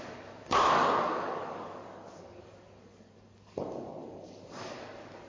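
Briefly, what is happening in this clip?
Cricket ball impacts in an indoor net: two rounds of three sharp knocks.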